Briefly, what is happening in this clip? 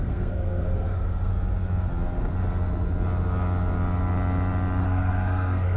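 Single-cylinder 150 cc sport motorcycle engine running at fairly steady revs under way, heard from on board with wind rush.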